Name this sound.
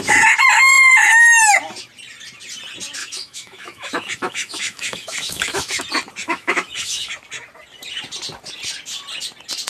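chicken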